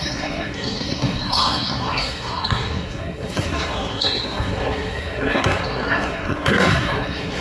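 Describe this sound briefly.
Basketball game sounds in a large gymnasium: the ball bouncing on the hardwood court amid indistinct players' and spectators' voices. A few sharper knocks stand out.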